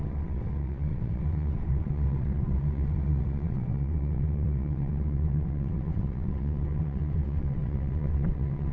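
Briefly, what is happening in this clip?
Car driving.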